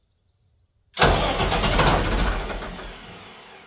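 Katolight 110 kVA generator set's engine cranked by its electric starter: the noise comes on suddenly and loud about a second in, holds briefly, then fades as the engine spins down without staying running.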